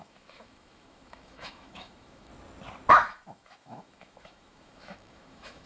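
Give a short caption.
Six-month-old Shih Tzu puppy barking in play.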